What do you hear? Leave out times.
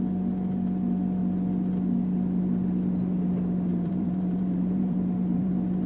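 Car engine and tyre noise while driving.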